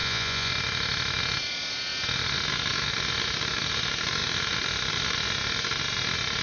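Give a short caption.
Conner CFS850A 3.5-inch hard drive seeking rapidly under the hdmotion seek-pattern test, a fast chattering rhythm over the steady whine of its 3600 RPM spindle.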